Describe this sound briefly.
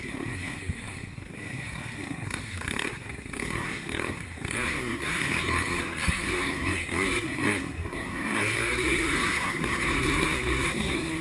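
Racing quad (sport ATV) engine ridden at race pace, revving hard and backing off again and again, its pitch rising and falling.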